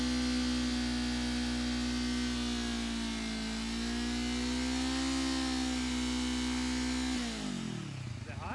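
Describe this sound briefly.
Honda motorcycle engine revved up and held at steady high revs, its exhaust blowing into a weather balloon stretched over the muffler outlet. The revs sag briefly and come back up.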